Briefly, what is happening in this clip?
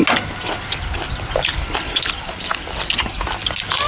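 Close, wet chewing and biting with scattered sharp clicks and crunches: a man eating fresh herbs with raw duck blood salad.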